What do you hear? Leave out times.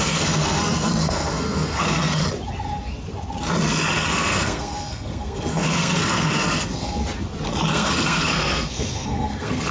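Hand-milking.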